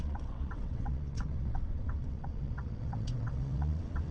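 Scania V8 truck heard from inside its cab while driving: a steady low engine and road rumble. Over it runs a regular light ticking, about three ticks a second.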